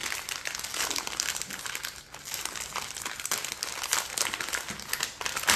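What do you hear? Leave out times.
Packaging crinkling and rustling in irregular bursts as it is handled, as when unwrapping a kit's parts.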